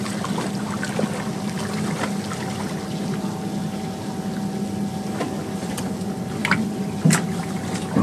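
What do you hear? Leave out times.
Water trickling and lapping along an aluminium boat's hull as it moves slowly over calm water, over a faint steady hum. A few sharp clicks break through.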